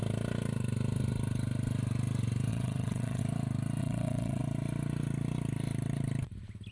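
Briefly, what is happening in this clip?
Single-cylinder Honda Supra motorcycle engine of a homemade three-wheeled cargo vehicle running steadily while pulling a heavy load of cut grass.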